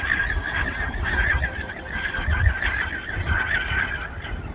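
High-pitched whine of a 60-inch RC stepped-mono boat's brushless electric motor on an 8S lipo, running at speed; the tone wavers up and down, then falls in pitch near the end.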